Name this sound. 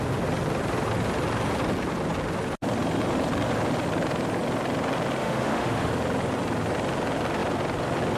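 helicopter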